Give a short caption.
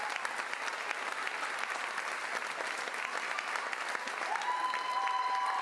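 Audience applauding, a dense steady clatter of clapping.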